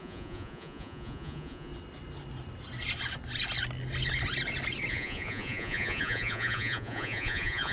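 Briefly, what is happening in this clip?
Spinning reel and fishing line working as a hooked largemouth bass is fought and reeled in to the bank.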